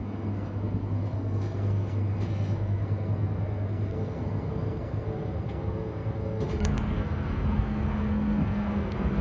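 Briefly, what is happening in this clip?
Low, steady hum of a vehicle engine with street traffic.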